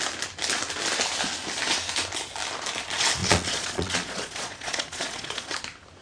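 A crinkly snack bag, a bag of Doritos chips, rustling and crackling steadily as it is opened and handled, easing off near the end.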